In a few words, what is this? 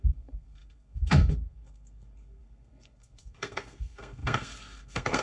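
cat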